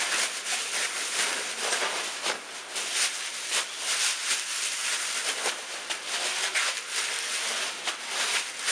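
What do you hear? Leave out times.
Large inflated clear plastic bags rustling and crinkling as they are handled and squeezed, a dense, continuous crackle with a few louder bursts.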